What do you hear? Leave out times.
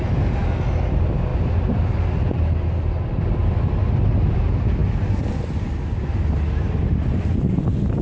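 Steady low rumble of a sightseeing bus driving through city traffic, heard from its upper deck, with passing road traffic mixed in.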